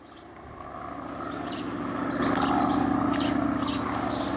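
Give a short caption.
Garden ambience fading in: scattered bird chirps over a steady low drone, faint throughout.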